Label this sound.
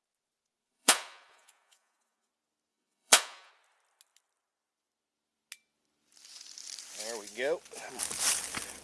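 revolver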